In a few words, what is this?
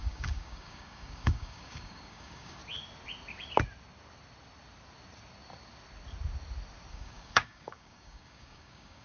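knocking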